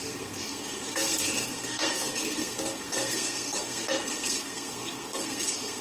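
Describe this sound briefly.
Soaked split urad dal being tipped and pushed by hand from a bowl into a stainless-steel mixer-grinder jar: wet grains sliding and dropping in.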